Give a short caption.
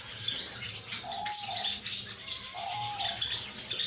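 Java sparrows in an aviary cage chirping continuously in quick, high notes.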